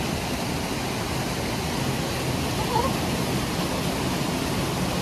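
Steady rush of falling water from a waterfall and its stream.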